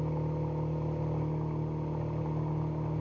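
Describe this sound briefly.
Boat's outboard motor running steadily at high speed, heard close up, with water rushing past the hull. The engine pitch holds level throughout.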